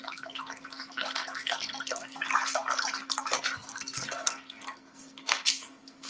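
Water poured from a plastic drinking-water bottle into a bowl, splashing steadily, then stopping about four seconds in.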